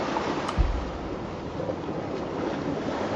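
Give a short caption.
Sea surf washing on the shore.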